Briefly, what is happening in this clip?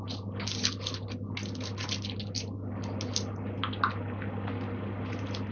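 Cigarette being hand-rolled.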